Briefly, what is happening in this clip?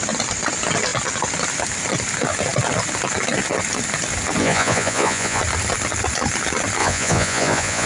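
Rain falling, a steady hiss with a dense, irregular crackle of drops hitting close by.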